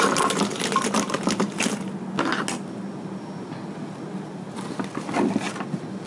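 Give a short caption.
Small Christmas ornaments clinking and rattling against each other in a mesh bag as hands rummage through them.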